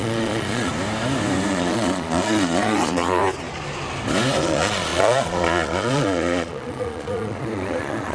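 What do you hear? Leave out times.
Sidecar motocross outfits racing past on a dirt track, their engines revving hard and rising and falling in pitch as they accelerate out of and back off into corners, one outfit after another. The sound jumps abruptly several times where the shots change.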